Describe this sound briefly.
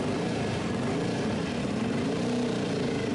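Norton Commando 750's parallel-twin engine running steadily on a freshly built bike's first start. Its speed wavers slightly up and down.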